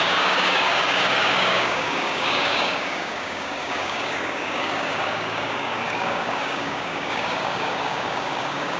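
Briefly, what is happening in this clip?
Diesel engines of river cargo barges running with a steady low hum under a broad hiss.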